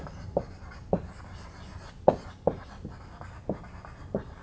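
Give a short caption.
Marker writing on a whiteboard: a run of short, irregular strokes and taps as the letters of a word are written.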